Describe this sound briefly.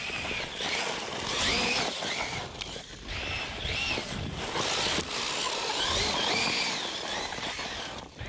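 ARRMA Talion XL RC truck's 2000 kV brushless motor whining, its pitch rising and falling again and again as the truck accelerates and slides on loose dirt, over a low rumble of tyres on dirt.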